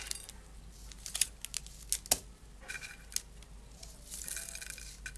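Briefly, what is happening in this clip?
Dry crackles and crinkles of a block of uncooked instant noodles and crunchy puffed snacks being handled in a clear bowl.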